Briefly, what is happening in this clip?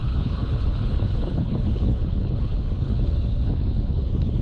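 Wind buffeting the microphone during a road-bike ride: a loud, steady low rumble with a hiss above it.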